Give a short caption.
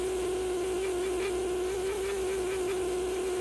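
Pneumatic air scribe buzzing steadily at one even pitch as its fine needle chips stone away from a Green River fossil fish's teeth.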